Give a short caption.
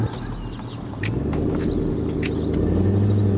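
A small hatchback's engine revs hard while its tyres spin for grip on snow.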